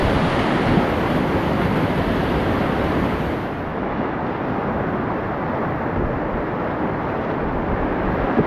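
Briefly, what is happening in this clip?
Whitewater river rapids rushing, heard from a kayak on the water as a steady, even noise.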